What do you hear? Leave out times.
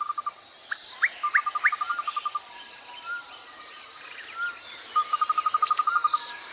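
Wild chorus of insects and small animals: a steady high buzz, with short repeated trills and quick rising chirps.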